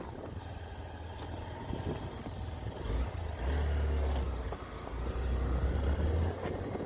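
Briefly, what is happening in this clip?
Motorcycle engine heard from the rider's seat while riding, its low drone swelling and easing as the throttle opens and closes, over a steady haze of road noise.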